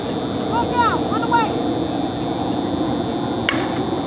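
A single sharp crack of a softball bat hitting the ball near the end, over the steady chatter and calls of players on the field.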